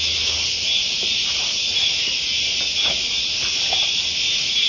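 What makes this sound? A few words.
insects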